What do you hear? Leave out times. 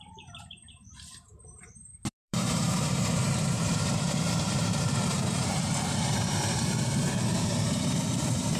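Steady roar of a pressurised burner heating a wok of oil.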